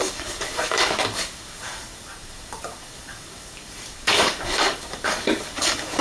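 Kitchen handling sounds: light knocks and clinks of a plastic milk bottle, a mug and the fridge, a quieter stretch while milk is poured into the mug, then a louder clatter about four seconds in.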